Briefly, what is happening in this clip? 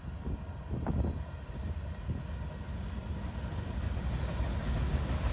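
Covered hopper cars of a freight train rolling past, their steel wheels clattering on the rails with a steady rumble.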